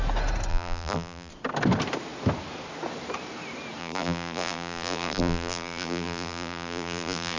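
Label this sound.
car door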